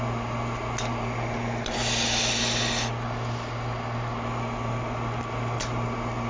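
Small sharp clicks, three of them, from tools and parts being handled on an opened MacBook at a repair bench, with a short hiss lasting about a second after the second click, over a steady low hum.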